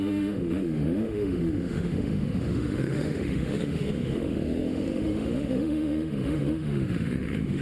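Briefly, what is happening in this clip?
Motocross bike engine under hard riding, revving up and dropping back again and again as the throttle is opened and shut through the track's straights and corners.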